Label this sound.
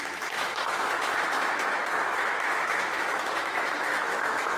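applause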